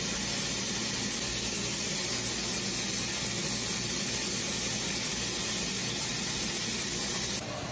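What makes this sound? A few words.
faucet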